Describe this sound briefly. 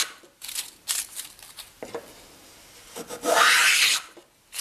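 Wooden mini panel-raising plane being pushed along the edge of a board, taking a shaving with each pass.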